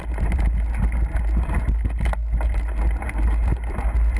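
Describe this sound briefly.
Mountain bike ridden along a wet, grassy trail: a constant heavy rumble of wind buffeting the moving camera's microphone, with scattered knocks and rattles from the bike jolting over bumps.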